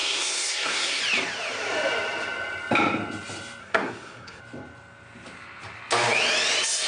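Electric chop saw (miter saw) cutting cedar strips to length. The motor spins up with a rising whine and the blade cuts through the wood, then winds down. There are a couple of knocks as the next piece is set against the stop, and a second cut starts near the end.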